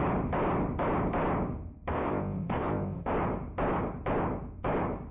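CZ 75 Shadow pistol firing a string of ten shots, about two a second, with a slightly longer break after the fourth shot. Each shot is very loud and rings out briefly in the echo of an indoor range.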